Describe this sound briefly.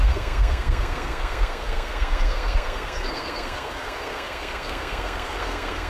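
River water flowing steadily and washing over the edge of a flat rock shelf.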